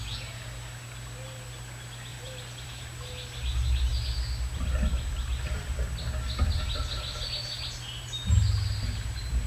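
Small songbirds chirping and twittering in quick series of short, high notes, over a low rumble that swells about three and a half seconds in and again near the end.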